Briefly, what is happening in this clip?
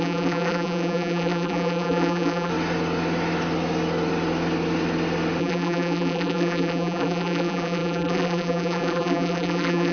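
TYM tractor's diesel engine running steadily while driving a bush hog rotary cutter through grass, heard from the seat.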